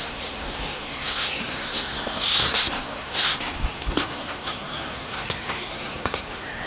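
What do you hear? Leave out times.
Birds chirping in short, high calls over faint outdoor background noise.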